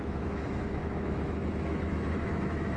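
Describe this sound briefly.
Diesel engines of a line of farm tractors running as they drive up, growing louder as they come closer. A horn toots in short bursts several times.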